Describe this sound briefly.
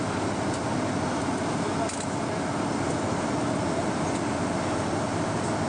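Boeing 747 passenger cabin noise during the approach to landing: the steady rush of engines and airflow heard from a window seat near the engine.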